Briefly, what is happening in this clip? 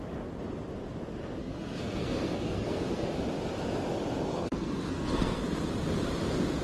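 Sea surf breaking and washing up a sandy beach, a continuous rush that swells and eases, with wind buffeting the microphone.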